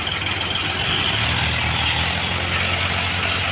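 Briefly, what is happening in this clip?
New Holland tractor's diesel engine running hard under heavy load, hauling a trailer piled with sugarcane.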